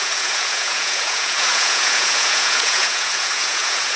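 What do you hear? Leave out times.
Small rocky stream running over boulders and splashing down little cascades: a steady rush of water.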